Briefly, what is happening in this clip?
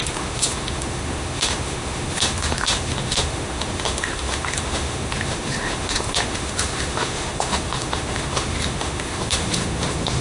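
A person chewing a mouthful of takoyaki (battered octopus ball) with the mouth closed.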